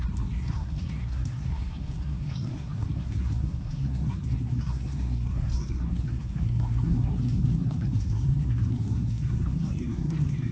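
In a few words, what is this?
water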